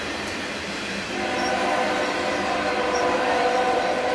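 Double-stack container cars rolling past with a steady rumble; about a second in, a locomotive air horn starts one long, steady blast of several notes sounding together.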